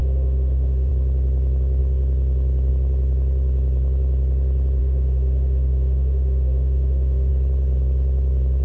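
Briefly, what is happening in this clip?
Cold start of a 2016 Audi S4's supercharged 3.0-litre V6 through longtube headers and a catless CTS Turbo cat-back exhaust: a short crank.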